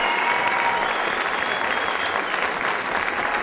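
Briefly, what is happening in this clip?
Theatre audience applauding, with a few cheers rising above the clapping.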